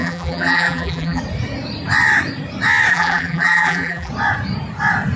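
A crow cawing six times in short, harsh calls, the middle three loudest.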